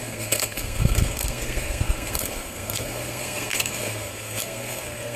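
Paper sticker peeled from its backing by hand and pressed onto an album page: several sharp little paper clicks and crackles, the loudest about three and a half seconds in, with a low handling rumble around a second in.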